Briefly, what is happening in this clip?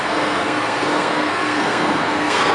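Automatic bread production line running: dough-sheeting rollers and conveyor belts making a steady mechanical noise with a constant low hum.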